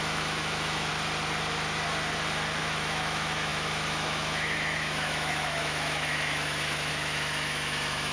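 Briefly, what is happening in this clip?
Diesel engine of a multi-axle heavy-haulage transporter running steadily at low revs as it moves slowly under load.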